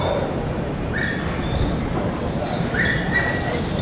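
German Shepherd whining in short, high-pitched whines, four times, over a steady background hiss.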